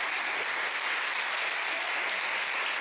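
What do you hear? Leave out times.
An audience applauding steadily, a dense sustained clapping without breaks.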